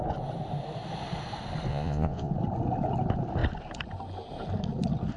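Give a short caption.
Muffled underwater sound heard through a camera housing on a dive.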